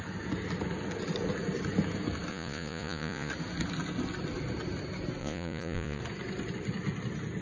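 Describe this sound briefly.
Model railway locomotive, a miniature Mh.4 steam tank engine, running along the layout track with its train.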